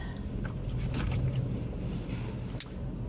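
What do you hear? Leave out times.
Steady low rumble of a car heard from inside the cabin.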